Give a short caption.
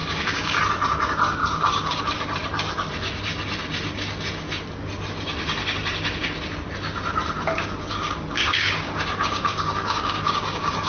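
A manual toothbrush scrubbing teeth in short, uneven bouts.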